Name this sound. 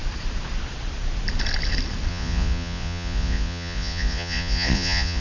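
fish splashing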